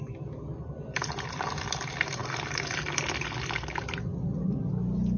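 Water poured from a plastic container through a small mesh strainer into a basin of water: a splashing pour of about three seconds that starts a second in and stops suddenly. A low hum rises near the end.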